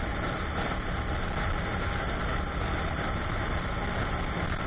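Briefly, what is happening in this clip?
2015 Yamaha YZF-R1M's crossplane inline-four running at a steady cruising speed through an Akrapovic slip-on exhaust with an MJS link pipe and factory headers, mixed with wind and road noise. The engine note holds level, with no revving or gear changes.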